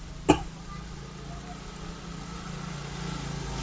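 A sharp click about half a second in, then the low hum of a motor vehicle's engine that grows steadily louder toward the end.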